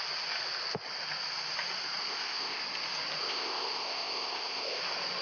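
Steady high-pitched drone of an insect chorus over a constant hiss, with a single sharp click about a second in.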